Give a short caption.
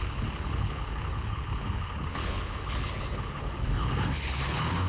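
Heavy multi-axle lorry's diesel engine running at low speed as the truck crawls over rutted mud.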